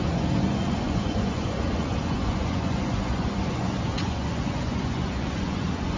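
Steady low background rumble, with a brief faint rising whistle about four seconds in.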